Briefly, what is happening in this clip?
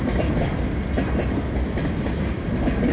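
Freight train cars rolling past close by: a steady rumble and clatter of steel wheels on rail.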